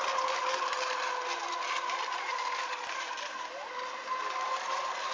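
Several FSR-E electric racing model boats running at speed, their motors making a steady whine at a few different pitches that drift slightly, over a continuous hiss.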